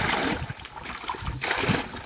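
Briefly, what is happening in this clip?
Muddy water being bailed out of a shallow pool with a plastic bucket.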